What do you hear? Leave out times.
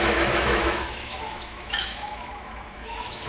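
Water pouring from a jug into a steel measuring cup and splashing over into the liquid of a metal pan of chicken curry.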